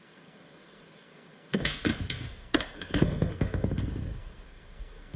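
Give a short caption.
Hands rubbing olive oil over a large raw fish head on a plastic cutting board.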